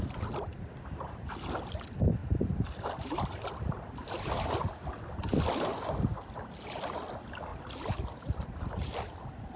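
Wind rumbling on a phone microphone, with irregular rustling handling noise and a single knock about two seconds in.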